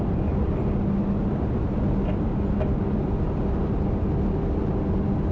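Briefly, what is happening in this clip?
MAN 4x4 truck's diesel engine running at a steady cruising speed, a constant low drone under heavy rushing wind and road noise at a microphone mounted above the cab.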